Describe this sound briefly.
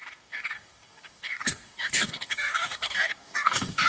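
Wild turkey toms gobbling over and over at close range.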